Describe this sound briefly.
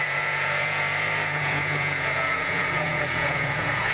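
Late model stock car's V8 engine heard loud from inside the cockpit at racing speed.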